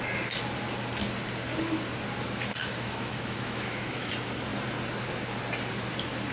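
Fingers squishing and mixing rice with fish curry on a stainless steel plate, with close wet chewing and scattered sharp clicks, the loudest about two and a half seconds in, over a steady low hum.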